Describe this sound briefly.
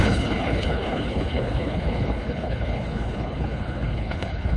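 NJ Transit commuter train's coaches and cab car rolling past and away on the rails: a loud low rumble of wheels on track that slowly fades.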